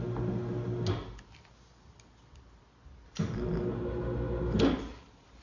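Electric hoist motor humming steadily as it moves a Jeep Wrangler JK hardtop on rope and pulleys. It runs in two short bursts of about a second and a half each, worked from a push-button pendant, and the second burst ends in a thump.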